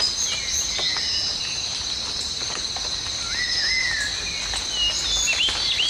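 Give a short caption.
Forest ambience.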